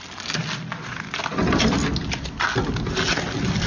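Plastic sack crinkling and rustling as it is handled, with scattered clicks and knocks, busier from about one and a half seconds in.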